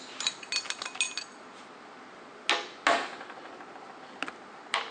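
Metallic clinks and knocks of hand tools and engine parts being handled while a Tillotson 212cc engine's flywheel and plastic cooling fan are taken off. There is a quick cluster of clinks with a brief ring in the first second and a half, two louder knocks around three seconds in, and a few clicks near the end.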